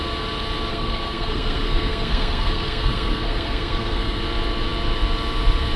坂里水庫, Beigan Township - Next to the reservoir
In the mountains, Next to the reservoir, Noise from power plants